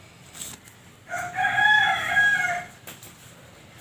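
A rooster crowing once, starting a little over a second in and lasting about a second and a half.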